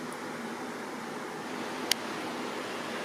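Steady, even hiss of background room noise with a faint low hum, and one small click about one and a half seconds in.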